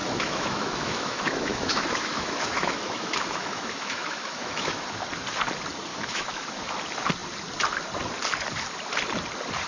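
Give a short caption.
Water splashing and sloshing around a kayak on a river, with frequent irregular splashes and knocks from paddling.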